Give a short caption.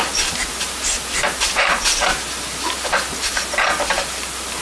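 Light scattered clicks and rubbing as a rope piston stop is worked into the spark plug hole of a Stihl MS 250-series chainsaw cylinder to lock the piston, over a steady low hum.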